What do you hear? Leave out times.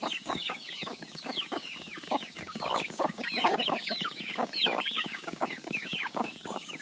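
A flock of chickens feeding.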